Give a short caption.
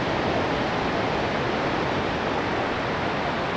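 Steady wash of surf breaking on a beach, swelling and easing gently in level.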